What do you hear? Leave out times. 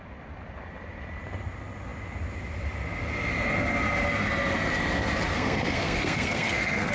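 Sm5 (Stadler FLIRT) electric commuter train approaching and passing close at speed.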